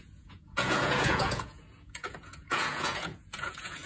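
Plastic scraping and rattling as a small blower fan is worked loose from a projector's plastic case: two rough stretches of noise, the first about a second in and the second about two seconds in, with small clicks between.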